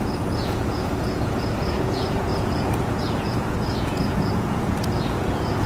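A high, thin chirp repeating steadily about three times a second, typical of an insect such as a cricket, with a few faint falling high notes among them.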